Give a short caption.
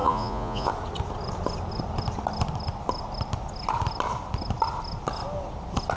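Pickleball paddles striking a plastic ball during a rally: a string of sharp hollow pops at uneven intervals, about a dozen in all.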